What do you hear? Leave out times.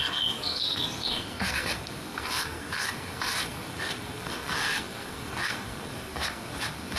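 Large bristle brush loaded with India ink swept across sketchbook paper in broad strokes.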